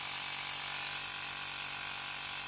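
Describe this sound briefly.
Workzone Titanium 20 V cordless air compressor running steadily while pumping up a flat car tyre: a steady motor drone with a high whine.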